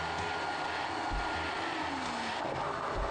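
Steady rushing noise of a jet airliner, with a faint high whine that sinks slightly in pitch.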